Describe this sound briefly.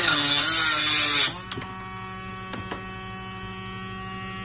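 Arrow saw motor running with a steady hum.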